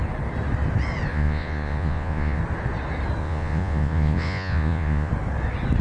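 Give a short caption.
A flock of gulls calling, several short cries at intervals over steady low wind noise on the microphone.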